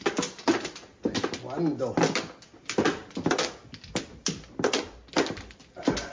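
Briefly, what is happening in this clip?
Mahjong tiles clacking against each other and the table mat as players draw, place and arrange them: a quick, irregular run of sharp clicks and knocks, with voices talking briefly in between.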